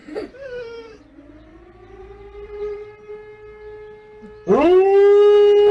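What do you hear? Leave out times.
Dog howling.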